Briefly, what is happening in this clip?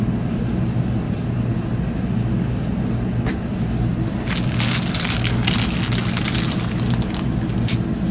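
Steady low rumble of a Shinkansen passenger car's interior, with scattered faint clicks and rattles.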